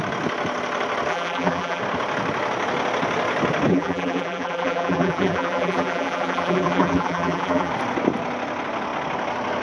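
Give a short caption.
Cummins C6TA inline-six turbo diesel in a 1995 Kenworth truck idling. It is loud and dense up close at the engine.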